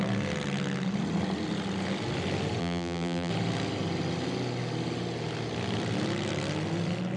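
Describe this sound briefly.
Engines of several midsize demolition derby cars running and revving up and down.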